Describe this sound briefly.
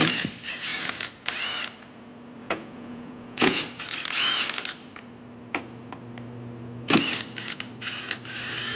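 Ratchet wrench working bolts in an engine bay.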